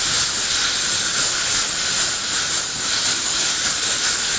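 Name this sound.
air syringe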